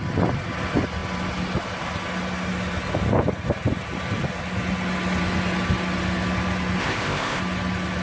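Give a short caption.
Tractor engine running steadily with a low, even hum while towing a spiked-wheel rotary weeder.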